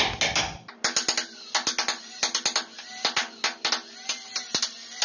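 A hammer tapping a wood chisel in quick, irregular runs of sharp knocks, chiselling out the slot for a sliding-door runner in the edge of a wooden door panel.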